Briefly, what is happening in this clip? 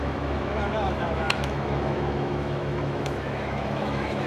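A steady low engine drone.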